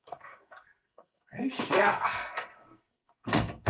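Knocks and thuds of someone rummaging for another deck of cards, with a woman's voice about halfway through and a short "right" near the end.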